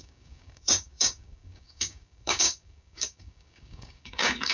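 Casino chips clacking together as they are picked up and stacked by hand: a scatter of sharp clicks about a second apart, with a louder double clack near the end.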